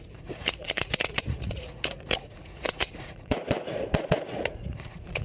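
A 9mm Glock pistol firing a rapid course of fire: about fifteen sharp reports, many in quick pairs, with short breaks between strings.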